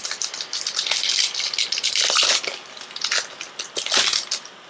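Foil trading-card pack wrapper being torn open and crinkled by hand: a run of crackly rustling, loudest about two seconds in and again briefly near the end.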